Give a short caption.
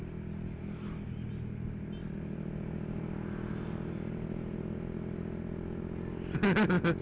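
Honda CB150's single-cylinder engine running steadily at cruising speed, with road and wind noise.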